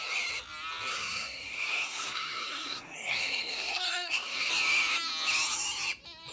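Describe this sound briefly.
Animal-like grunting and squealing calls with a wavering pitch, repeating throughout with short breaks.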